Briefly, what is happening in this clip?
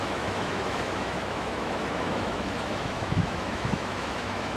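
Steady seaside noise of sea water and wind, with wind buffeting the microphone and a faint low hum underneath.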